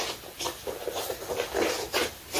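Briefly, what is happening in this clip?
Cloth towel wiping a Nike Jordan 1 Low sneaker dry after washing.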